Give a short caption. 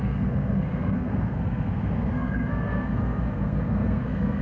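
Steady low rumble of outdoor noise.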